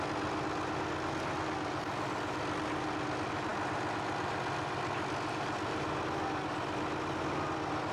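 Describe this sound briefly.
County 1124 tractor's diesel engine running steadily at working revs while its log crane operates.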